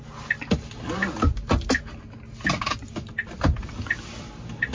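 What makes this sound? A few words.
turn signal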